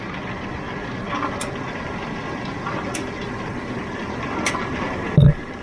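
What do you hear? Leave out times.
Grimme SE 75-55 single-row potato harvester running, with a steady mechanical noise from its sieving web and conveyors as potatoes tumble over them, and a few sharp clicks.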